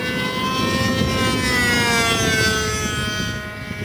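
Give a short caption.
Radio-control GeeBee profile 3D model plane flying tailless on elevons, its engine and propeller note rising and falling in pitch as it throttles and passes overhead.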